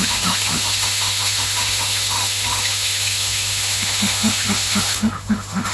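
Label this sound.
water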